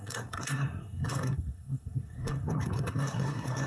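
A few sharp small clicks at uneven intervals over a low steady hum, from hands working a propane heater's pilot control and a long lighter held at the pilot.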